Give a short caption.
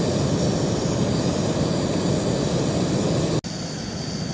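Portable gas canister camping stove burning under a kettle of coffee water, a steady hiss.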